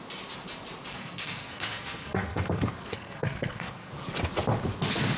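A wire fox terrier running on a hardwood floor, its paws and claws clattering, with a run of sharp knocks in the middle and a brief scrabbling rush about four and a half seconds in.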